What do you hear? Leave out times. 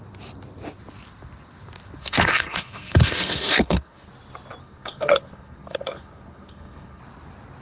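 Insects trilling steadily at a high pitch, with scattered soft taps and rustles.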